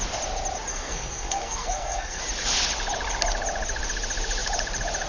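Grassland ambience: a bird repeating a low two-note cooing call about every second and a half, over a fast high insect trill. A second, lower buzzing trill joins about halfway through, and there are two short rustles.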